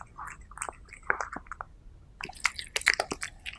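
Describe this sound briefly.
A long-haired cat chewing raw meat close to the microphone: quick, irregular wet clicks of chewing.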